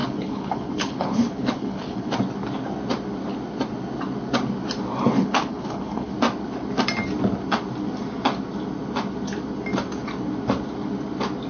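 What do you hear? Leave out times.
Eating sounds: chopsticks clicking irregularly against a rice bowl while rice is shovelled in and chewed, over a steady low hum.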